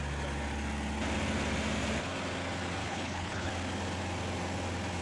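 Piper PA-28's piston engine and propeller droning steadily in cruise, heard from inside the cabin, with rushing airflow noise. The tone shifts abruptly about two seconds in.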